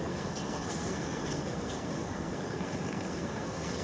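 Steady low room rumble with a few faint, scattered clicks.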